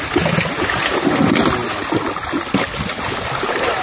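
Water splashing and sloshing as fish thrash in a net pulled tight around them and men scoop them out by hand, with irregular splashes, the loudest about one and a half seconds in.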